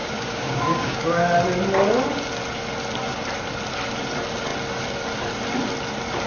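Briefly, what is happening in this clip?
Butter bubbling in a saucepan and onions simmering in a pot on a gas stove, a steady sizzle under a steady hum.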